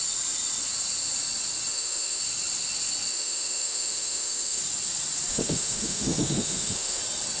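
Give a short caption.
Outdoor background noise.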